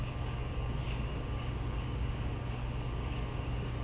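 Steady room tone of a large hall: a constant low hum with an even hiss, typical of the building's ventilation running.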